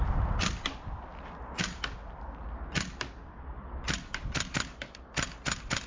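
WE MP7A1 gas blowback airsoft submachine gun firing 0.30 g BBs: a few single sharp shots about a second apart, then a quicker string of shots, several a second, in the second half.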